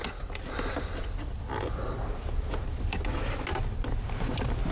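Light plastic clicks and handling noises at irregular intervals from fingers working a wiring-harness connector on a blower motor resistor, pressing its release tab to unplug it, over a steady low rumble.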